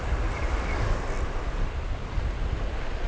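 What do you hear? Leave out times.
Ocean surf breaking and washing up the beach in swells, with wind buffeting the microphone as a steady low rumble.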